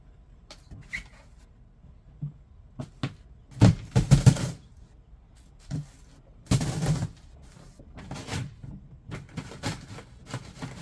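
Large cardboard shipping box being opened and handled: cardboard flaps scraping, rustling and knocking, with two loud bursts of cardboard noise about three and a half and six and a half seconds in and lighter rustling and knocks after.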